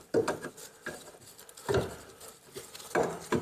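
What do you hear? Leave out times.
Scattered metallic clicks, knocks and rattles of a Ford Transit's rear brake caliper and pads being worked off the disc by hand.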